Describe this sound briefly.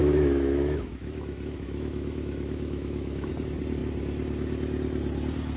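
Suzuki GSX-R 1000 inline-four engine idling steadily.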